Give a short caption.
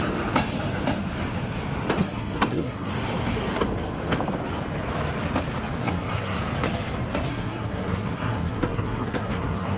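Freight train of steel-laden bulkhead flatcars rolling past.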